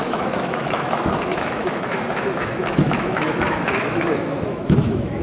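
Indistinct men's voices talking in a large hall, with many scattered sharp taps or knocks and one louder thump near the end.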